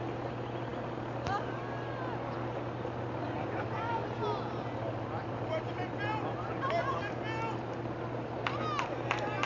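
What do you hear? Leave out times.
Scattered shouts and calls from players and spectators across an open soccer field.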